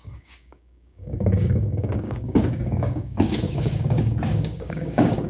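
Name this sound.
dog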